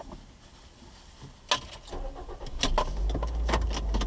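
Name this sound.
car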